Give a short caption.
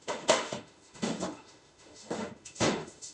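A plastic ceiling grille panel being pushed and fitted into its ceiling frame.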